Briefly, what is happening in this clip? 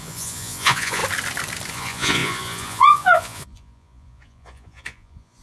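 Water spraying from a garden-hose sprinkler on a wet concrete patio, with a toddler's two short high squeals.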